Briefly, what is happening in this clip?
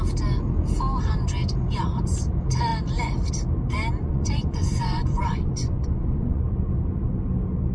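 Steady low rumble of engine and tyre noise inside a car's cabin on the move.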